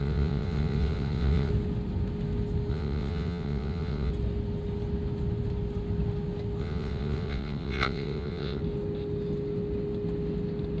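Airbus A320-family airliner cabin noise on the landing rollout: a steady engine and airflow rumble with a constant hum. A single sharp click comes about seven and a half seconds in.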